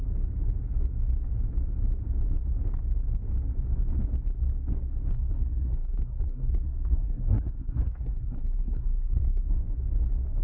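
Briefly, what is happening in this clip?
Car driving along a narrow road: a steady low rumble of road and wind noise on the microphone, with a few short knocks from bumps along the way.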